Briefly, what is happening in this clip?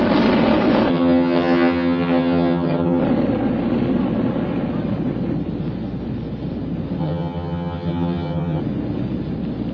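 Solid-fuel rocket motor of a Polaris missile at lift-off: a loud, continuous rushing noise that loses its higher part and slowly fades as the missile climbs away.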